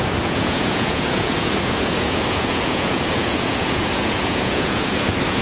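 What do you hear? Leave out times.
Whitewater rapids of a fast mountain river rushing over boulders close to the microphone: a loud, steady, unbroken rushing noise.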